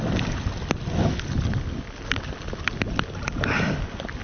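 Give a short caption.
Wind buffeting the microphone, a low uneven rumble, with many small sharp clicks scattered through it.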